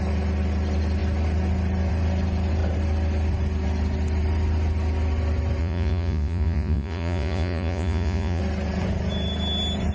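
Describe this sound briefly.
Car engine running steadily close to the ground, a low even drone with a few faint clicks.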